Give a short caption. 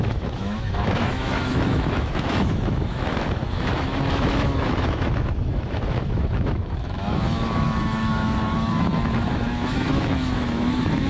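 Small motorbike engine revving up and falling back again and again as the bike is ridden over dirt, with wind buffeting the microphone.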